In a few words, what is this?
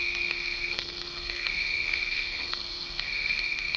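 animal chorus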